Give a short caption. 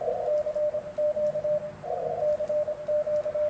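Morse code sidetone from an Elecraft K3 transceiver: a single mid-pitched tone keyed on and off as CQ is sent on a Morse key.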